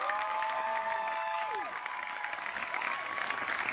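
Large audience applauding and cheering, with long drawn-out whoops that hold and then fall off above the steady clapping.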